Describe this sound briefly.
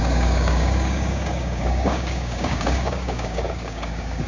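Caterpillar 518 grapple skidder's diesel engine working as it drags a log, its note rising and falling with the load, with scattered cracks of breaking wood and brush later on.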